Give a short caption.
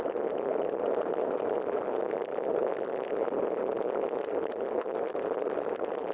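A steady, even rush of wind and road noise picked up by a camera on a moving bicycle, with no separate knocks or passing events.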